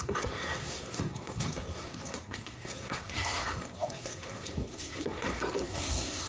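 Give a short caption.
Leftover cooked potato-and-cauliflower curry (aloo gobi) being mashed in a small container: irregular soft taps, clicks and squashing from the utensil against the food and the container.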